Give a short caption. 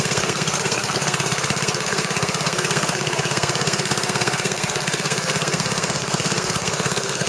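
Small boat's engine running steadily at an even speed, a continuous drone with no changes in pitch.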